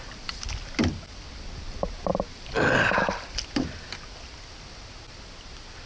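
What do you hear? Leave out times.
Irregular splashes and knocks against a small boat's hull as a hooked fish thrashes at the surface beside it and is brought to the landing net.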